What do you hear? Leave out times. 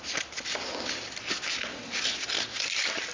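Steel exhaust front pipe for a Land Rover Series III knocking and clinking against the engine's cast exhaust manifold as it is offered up, a string of light metallic clicks.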